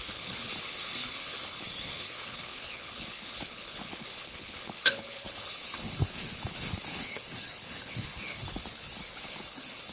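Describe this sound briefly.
Scattered light clinks and knocks of a cast-iron Dutch oven and its wire bail handle as it is handled and greased by hand, over a faint hiss.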